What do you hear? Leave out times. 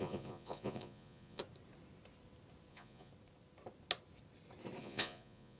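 Irregular metallic clicks and clinks as a retaining ring (circlip) is worked off the motor rotor shaft of a Makita DTM52 multitool, with small parts and tools being handled.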